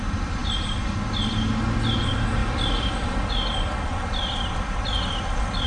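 A bird calling: one short falling chirp repeated evenly, about one and a half times a second, over a steady low outdoor rumble. A brief scuff comes near the end.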